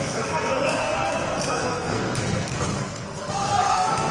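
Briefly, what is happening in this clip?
Basketball bouncing on a wooden sports-hall floor during play, under almost constant shouting from players and onlookers, all echoing in the large hall.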